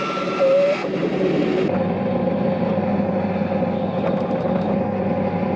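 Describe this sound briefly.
Band saw running and cutting a steel knife blank.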